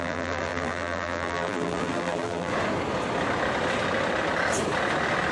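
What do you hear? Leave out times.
Heavy truck diesel engines running as articulated lorries pull past at low speed, a steady engine hum under road and rolling noise.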